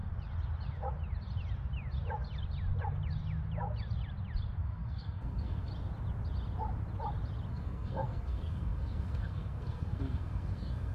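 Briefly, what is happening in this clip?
Outdoor morning ambience: many small birds chirping in quick high downward sweeps, with short lower animal calls now and then, over a steady low rumble.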